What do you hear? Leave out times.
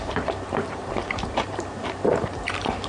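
Close-miked chewing and wet mouth smacks of a person eating squid in sambal with rice, in a dense, irregular run of clicks and smacks.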